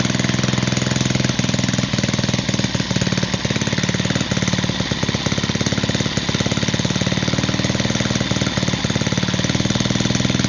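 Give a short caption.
Model single-cylinder T-head marine engine, 1/2-inch bore by 3/4-inch stroke, running steadily with a fast, even stream of rapid clicks and clatter.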